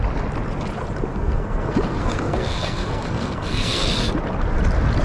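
Wind buffeting the microphone over choppy lake water, with a steady low rumble and a few brief hissing splashes of small waves.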